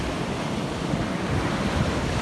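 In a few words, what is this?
ocean waves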